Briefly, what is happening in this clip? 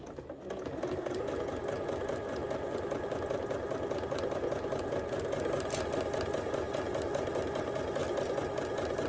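Electric sewing machine stitching a seam through layered fabric.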